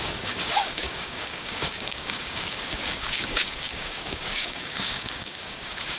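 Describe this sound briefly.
Small clicks and scraping of hands working a frozen trail camera's plastic case and mounting strap loose on a tree, with a few sharper clicks.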